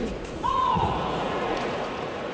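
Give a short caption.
Tennis ball strikes and bounces on a hard court: a few sharp knocks.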